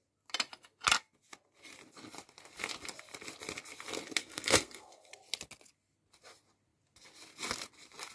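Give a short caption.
Packaging being torn off a new foam car sponge and crumpled, in crackly bursts with sharp clicks.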